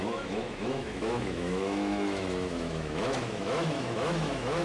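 Kawasaki 636 sport bike's inline-four engine being revved: one long climb and fall in pitch, then four quick throttle blips near the end.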